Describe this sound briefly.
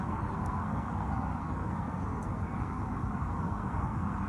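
Steady outdoor ambience by open water: an even hiss over a low rumble, with a few faint bird chirps scattered through it.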